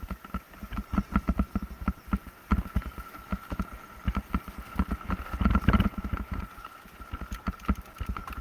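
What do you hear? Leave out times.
Mountain bike rattling and knocking as it rides fast down a rough dirt trail, with a steady high whine running underneath.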